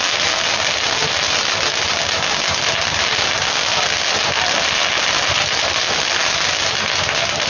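Ground fireworks spraying sparks: a dense, steady crackle of many small rapid pops over a hiss, with no single big bang.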